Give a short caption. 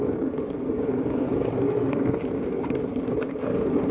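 Motorcycle engine running steadily while riding, with tyre hiss on a wet road and rain pattering on the microphone.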